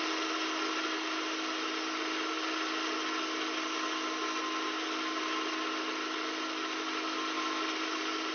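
Band saw running steadily as a cherry board is fed on edge through the blade, a resaw cut: a steady hum under an even hiss.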